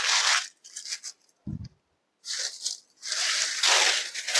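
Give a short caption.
Rustling and crinkling of a folded saree and its paper packing insert as it is opened out and spread across the counter. It comes in several bursts.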